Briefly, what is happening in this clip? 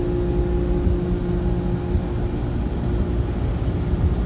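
Car cabin sound as the car drives away at low speed.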